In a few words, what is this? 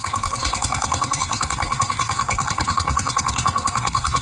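diesel engine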